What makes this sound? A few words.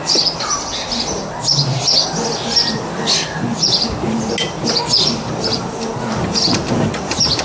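bird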